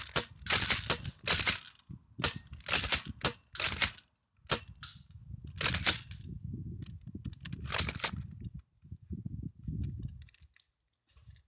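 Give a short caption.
Airsoft gun firing a string of sharp shots, mixed with close rustling and knocking from the phone mounted on the gun as it swings about.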